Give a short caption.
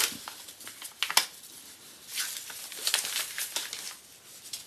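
Paper envelope crinkling and rustling in irregular bursts with short pauses as a cat clutches, paws and rolls on it.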